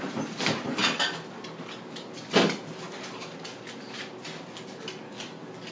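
Refrigerator door being pulled open by a dog tugging a cord tied to its handle: a few soft knocks and scuffs, then a sharp thud about two seconds in as the door seal lets go and the door swings open. Quieter light clicks and clatter follow.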